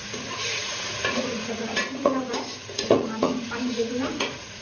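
Fried onions and whole spices sizzling in oil in an aluminium pot while a spatula stirs and scrapes the bottom. A steady frying hiss runs underneath, and several scraping strokes stand out from about two seconds in.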